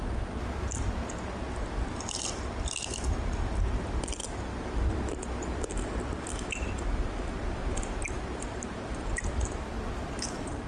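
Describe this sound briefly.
Close-miked eating sounds: a hand mixing rice and curry on a plate and mouthfuls being chewed, with many short, sharp clicks scattered throughout.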